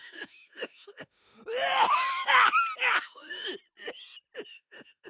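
A young man's voice making short, exaggerated vocal noises and cough-like sounds, breaking into loud laughter about one and a half seconds in, then a few short sounds again.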